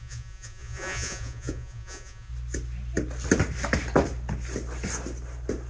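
A dog sniffing at a scent jar held out to it, with a scatter of soft knocks and clicks from its moving about from about two and a half seconds in, over a steady low hum.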